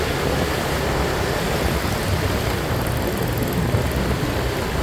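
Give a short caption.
Motorbike riding along a street, heard from the rider's seat.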